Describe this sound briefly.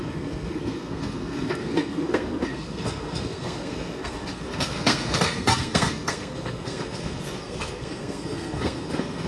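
A Thumper diesel-electric multiple unit on the move: a steady engine tone runs under the whole stretch.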